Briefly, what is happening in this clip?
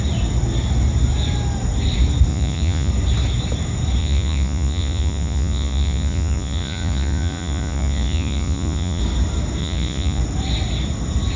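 Evening chorus of insects, a steady high-pitched chirring that pulses regularly, over a low rumble.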